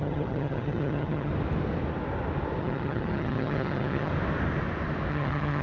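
Boeing 777-300 jet engines running as the airliner rolls slowly on the runway: a steady deep rush of jet noise.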